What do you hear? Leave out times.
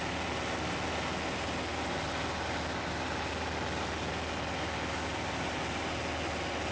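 1946 Piper J-3 Cub's engine and propeller running steadily in flight, heard from inside the cabin: a constant engine hum under a dense rush of air, unchanging throughout.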